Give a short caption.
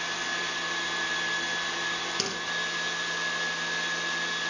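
Electric stand mixer running at high speed, whipping cream with cocoa powder in its steel bowl: a steady motor whine.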